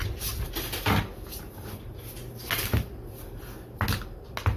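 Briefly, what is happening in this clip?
A deck of oracle cards being shuffled by hand: a few scattered soft slaps and taps of the cards.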